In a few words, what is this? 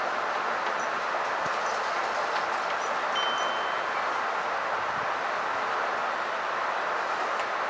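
background noise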